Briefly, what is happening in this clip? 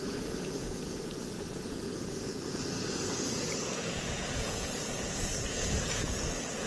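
Backpacking canister stove burners running with a steady roar under a pot of pasta water and a pan of bacon, with a hiss of the bacon sizzling.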